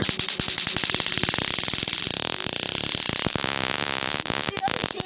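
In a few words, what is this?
stun gun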